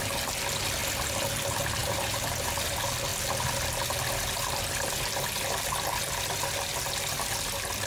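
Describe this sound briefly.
Tabletop rain fountain running: thin streams of water falling steadily from the top bar and splashing into the water-filled basin below.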